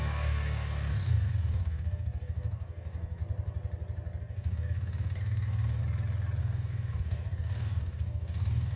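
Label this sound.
ATV engine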